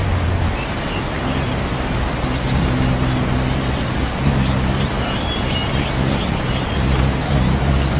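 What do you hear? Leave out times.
Hummingbirds hovering: a low wing hum that comes and goes.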